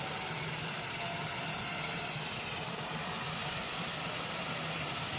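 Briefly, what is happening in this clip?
Homemade turbojet engine running during its first start.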